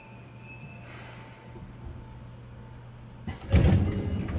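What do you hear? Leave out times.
Seibu 2000 series electric train standing still.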